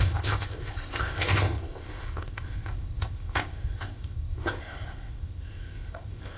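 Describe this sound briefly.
Cordless impact wrench hammering on the bolts of a compact tractor's three-point hitch weight bracket.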